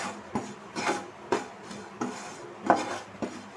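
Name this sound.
spatula scraping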